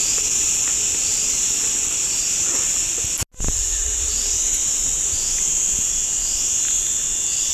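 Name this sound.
insects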